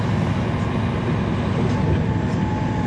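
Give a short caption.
Caterpillar C13 diesel engine and drivetrain of a NABI 40-SFW transit bus running steadily, heard from inside the bus as a low drone with road rumble.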